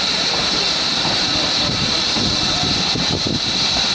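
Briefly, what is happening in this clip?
Steam locomotive hauling a train of vintage wooden carriages past, with a steady hiss of steam over the clatter of the carriage wheels on the rails.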